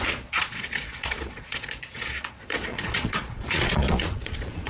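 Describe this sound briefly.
Plastic cat-treat bag (Churu Bits) crinkling and rustling as it is handled, in scattered short crackles with a few handling clicks.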